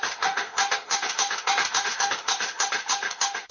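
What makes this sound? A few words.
winch ratchet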